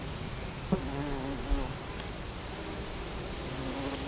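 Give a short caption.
Flying insects buzzing, their hum wavering up and down in pitch.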